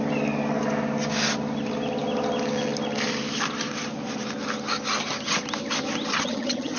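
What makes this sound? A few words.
plastic packaging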